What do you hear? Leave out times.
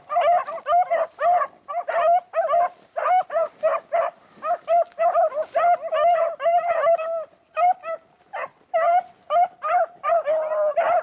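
Beagle hounds baying on a rabbit's track: a rapid, nearly unbroken chorus of ringing barks.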